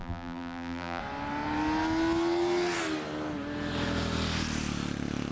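A motor revving: its pitch climbs for about three seconds, drops back, then holds a steady pulsing run.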